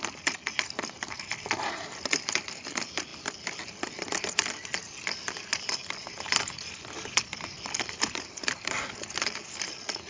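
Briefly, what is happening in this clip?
Two Weazel Ball toys, battery-powered rolling balls with plush weasels attached, tumbling around a plastic laundry basket: a constant irregular clatter of knocks and rattles as the balls bump the plastic walls and each other.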